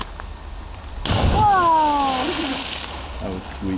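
A person jumping off a rock ledge into deep quarry water: a sudden splash about a second in that fades away over two seconds, with a person's voice calling out, falling in pitch, over it.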